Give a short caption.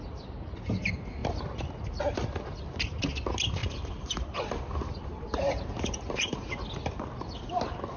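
Tennis ball being struck by rackets and bouncing on the court: a string of sharp, irregular knocks.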